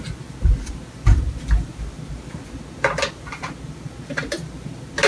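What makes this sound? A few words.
clicks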